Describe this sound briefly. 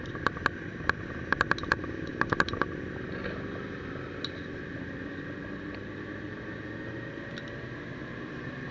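Motorcycle engine running on the move, heard from the bike itself.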